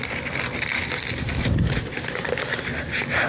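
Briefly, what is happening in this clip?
Folded origami paper units rustling and crinkling in the hands as their pointed tips are slid under the flaps of neighbouring units, in irregular bursts.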